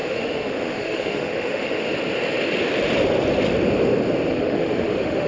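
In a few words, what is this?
surf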